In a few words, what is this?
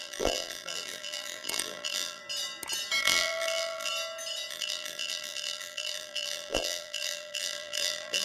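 temple bell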